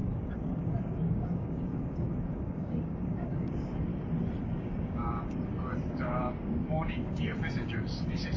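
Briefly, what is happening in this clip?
Steady low rumble of a jet airliner's cabin in flight.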